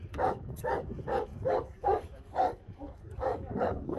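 Central Asian Shepherd dog (Alabai) barking repeatedly in a steady rapid series, about two to three barks a second.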